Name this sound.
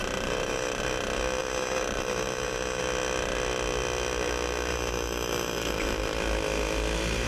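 kart engine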